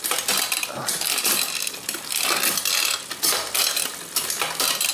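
Road bike drivetrain cranked by hand in a repair stand: the chain clatters over the sprockets and chainrings, with irregular clicks and clunks, about one or two a second, as it shifts onto the largest rear cog and between front rings. Cross-chained on the big ring and biggest cog, the chain rubs lightly on the front derailleur cage.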